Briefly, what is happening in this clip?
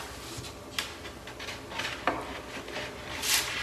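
Click-lock floor planks being handled and fitted together on foam underlayment: four sharp knocks and clicks as the plank edges meet.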